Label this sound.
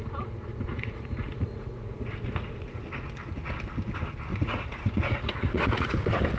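horse hooves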